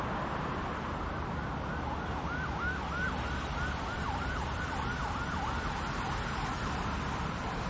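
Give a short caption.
Heavy city road traffic with engines running steadily.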